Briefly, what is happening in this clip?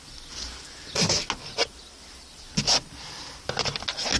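Plastic clicks and clacks of a Volkswagen Polo's sun visor being handled.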